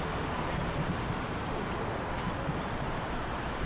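Steady low rumble of vehicle traffic, with no distinct event standing out.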